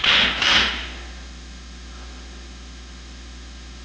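Three sharp hand claps ringing in a large hall within the first second, then a steady electrical mains hum.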